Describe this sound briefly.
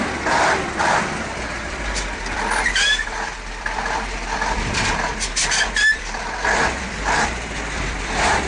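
Ural 4320 truck's diesel engine running slowly under load as the truck crawls through a deep trench of loose soil, with repeated sharp knocks and clatters from the chassis and wheels.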